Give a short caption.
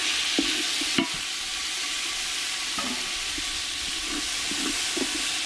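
Chopped tomatoes and onions frying in hot oil in an aluminium pot, a steady sizzle, stirred with a wooden cooking stick.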